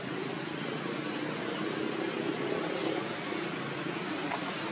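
Steady low rumble of background noise that swells a little through the middle, with a few faint clicks near the end.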